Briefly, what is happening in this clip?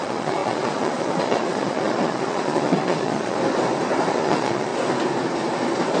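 Yoro Railway electric train running along the line, heard from inside the car: a steady rumble of wheels on rails with scattered clicks over rail joints.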